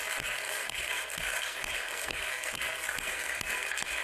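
Congregation applauding, with a steady rhythm of loud single claps about twice a second standing out above the general clapping.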